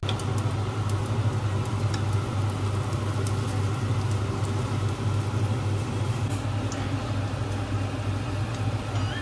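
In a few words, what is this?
machine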